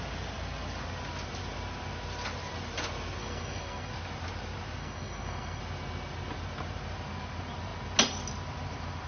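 Heavy diesel machinery running steadily, with a few light metallic clinks and one sharp clank about eight seconds in, from the chained steel track panel hanging from the crane.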